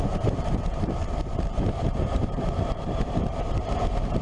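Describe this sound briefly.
Motorcycle engine running steadily on the move, heard from onboard the bike, with its pitch drifting slightly, over a low rush of wind and road noise.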